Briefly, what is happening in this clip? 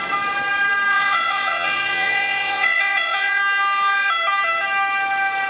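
Ambulance siren sounding in held tones that step up in pitch and back down several times, over city traffic.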